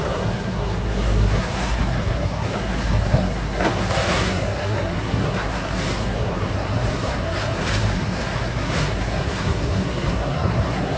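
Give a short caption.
Wind buffeting the microphone over choppy open water.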